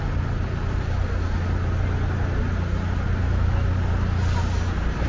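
Street traffic with a heavy vehicle's engine rumbling steadily close by, and a brief hiss near the end.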